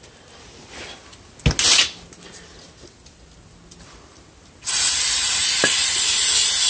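A short knock about one and a half seconds in, then a steady hiss of an aerosol can of WD-40-type spray lubricant sprayed for about two seconds near the end.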